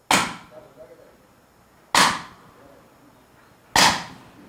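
Three sharp knocks about two seconds apart, each with a short ringing tail in the room, marking the start of a Buddhist dharma talk.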